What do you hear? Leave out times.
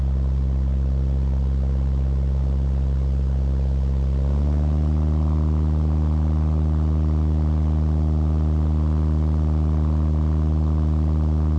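A Cessna 170B's six-cylinder engine and propeller running as the ski-equipped plane taxis on snow.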